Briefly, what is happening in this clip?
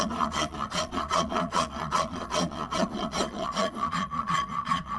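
A hand rasp scraping on a hardwood ebony axe handle in rapid, repeated strokes.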